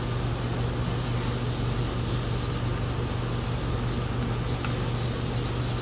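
Steady low mechanical hum of room machinery, unchanging throughout, with a faint hiss above it.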